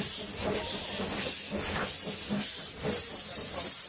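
Narrow-gauge steam locomotive moving off, giving a loud hiss of escaping steam that pulses in a regular rhythm as it passes.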